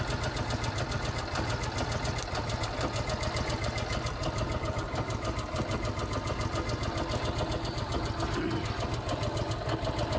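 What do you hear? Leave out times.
Scattered knocks and clatter.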